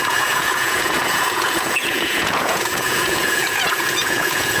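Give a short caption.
Volk's Electric Railway car running along its track: rapid clicking and rattling with a steady high whine.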